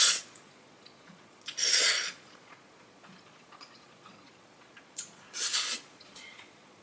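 Person slurping ramen noodles three times, each slurp a short hiss of drawn-in air, with faint chewing in between.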